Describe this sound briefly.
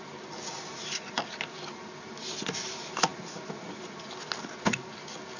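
Paper cut-outs being lifted, slid and laid onto a paper phone mock-up: soft paper rustles with a few light taps.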